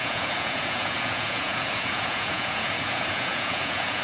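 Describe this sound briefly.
Waterfall: a broad curtain of water pouring over a rock ledge into a pool, making a steady rush of falling and splashing water.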